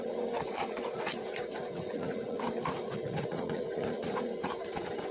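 Pre-cut paperboard model pieces handled and fitted together: scattered light clicks and taps of card, the sharpest about half a second in, over a steady low hum.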